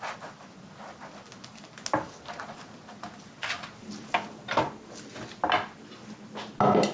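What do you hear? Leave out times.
Baguette slices toasting in a nonstick frying pan: a low sizzle with many light taps and scrapes as the slices are turned over by hand.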